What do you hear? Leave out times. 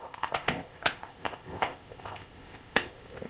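Plastic Lego pieces clicking and tapping as they are handled and pressed together, a dozen or so sharp clicks at irregular intervals.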